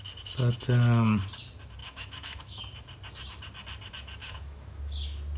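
Light scratching and rubbing strokes on a plastic model car body shell, a quick run of soft scrapes as excess flash is cleaned off.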